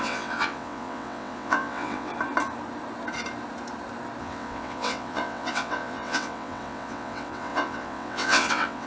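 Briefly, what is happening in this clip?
Metal spoon and spatula clinking and scraping against a frying pan of hot oil: irregular short clinks over a steady low hum.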